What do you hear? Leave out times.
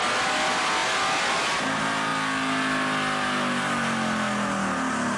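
Harley-Davidson Milwaukee-Eight V-twin, built to 135 cubic inches, on a chassis dynamometer.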